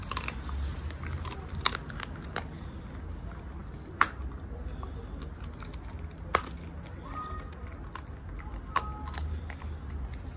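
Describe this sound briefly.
Keeshond puppy chewing and crunching crispy chicken feet: a run of irregular crisp crackles.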